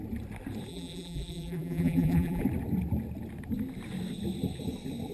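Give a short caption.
Scuba diver's exhaled bubbles rushing and gurgling past an underwater camera, heard underwater. They come in three long rushes with quieter gaps between, as the diver breathes through the regulator.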